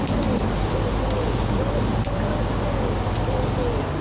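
A pigeon cooing over and over, short arched coos about twice a second, with a few sharp crackles and pops from a wood campfire.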